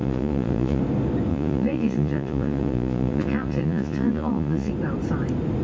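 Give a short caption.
Steady jet-engine and airflow noise heard inside the cabin of an Airbus A320-200 on final approach, with a Japanese cabin announcement over it.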